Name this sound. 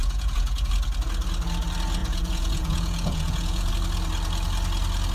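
truck engine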